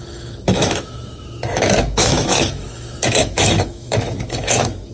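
Plastic Lego truck parts handled and knocked together: about nine short clicks and rattles over four seconds.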